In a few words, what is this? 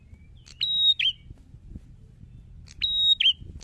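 bird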